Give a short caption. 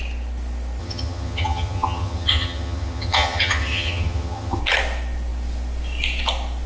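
Computer mouse and keyboard clicks: a few scattered clicks.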